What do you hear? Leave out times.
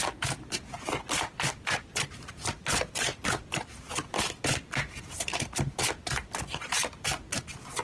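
An oracle card deck shuffled hand to hand.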